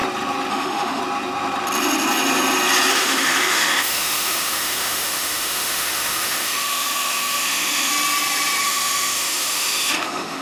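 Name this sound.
power tool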